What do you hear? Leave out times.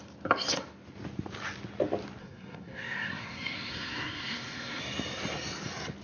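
Japanese hand plane (kanna) pulled along a softwood timber, its blade shearing off shavings: a few short strokes.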